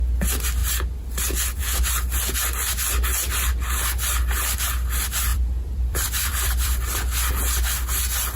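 1984 Donruss cardboard baseball cards slid off a stack one at a time by hand. A faint, quick run of rubbing swishes, about three or four a second, with a couple of brief pauses.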